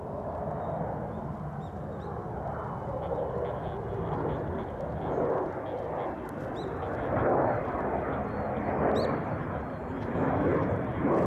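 Loud jet noise from the two J79 turbojets of an F-4EJ Phantom II flying overhead, growing louder and swelling several times as it passes.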